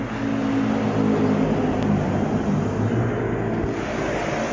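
An engine running with a steady hum whose pitch wavers slightly; it swells about a second in and fades near the end.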